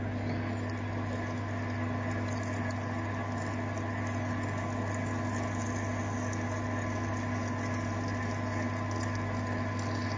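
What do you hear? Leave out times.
Lathe running steadily, humming, while an M24 tap held in the tailstock cuts a thread into a spinning stainless steel bar.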